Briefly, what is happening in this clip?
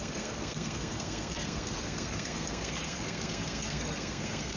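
Steady rain: a continuous hiss with many individual drops pattering.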